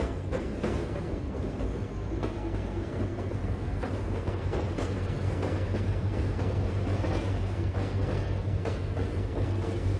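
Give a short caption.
Passenger train coaches running along the track, with scattered clicks of the wheels over rail joints and a steady rumble.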